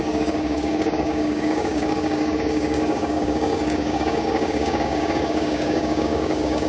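MotoGP racing motorcycle engine running at a steady, loud fast idle on a paddock stand while it is warmed up in the pit garage. It starts abruptly and holds an even pitch without revving.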